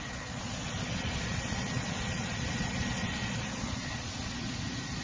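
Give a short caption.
Dyson Airwrap hair styler running on a long curling barrel, blowing a steady rush of air with a high whine from its fast motor as hair wraps around the barrel.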